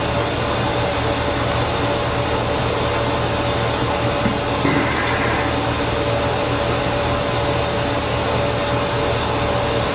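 Steady hiss with a low hum and a thin steady whine, held at about speech loudness, with a brief faint rustle about four and a half seconds in.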